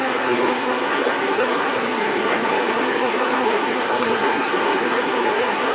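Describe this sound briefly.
A small blower fan runs steadily alongside AC stick welding with E6011 rod.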